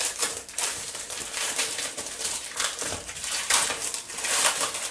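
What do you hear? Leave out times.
Clear plastic wrapping being torn and peeled off a cardboard box of watercolour tubes, crinkling continuously.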